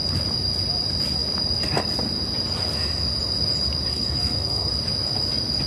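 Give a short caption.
Steady, high-pitched insect drone, one unbroken buzzing tone, with a few faint knocks now and then.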